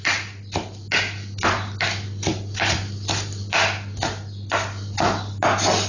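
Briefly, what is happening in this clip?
Chef's knife chopping a tomato on a wooden cutting board.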